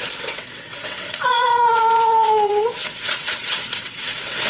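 Bubble wrap crinkling and crackling as it is pulled off a ceramic mug. A long drawn-out vocal sound cuts through it about one and a half seconds in, held for over a second and falling slightly in pitch.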